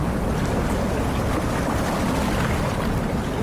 Pedras da Ponta Norte da praia da Lagoinha, Ubatuba - SP, 11680-000, Brasil - Praia da Lagoinha - Pedras da Ponta Norte
Recording performed on the stones of the northern tip of Lagoinha beach. Near the mouth of the river Lagoinha and the beginning of the trail to the beach of Bonete. A TASCAM DR 05 digital recorder was used. Cloudy day with high tide.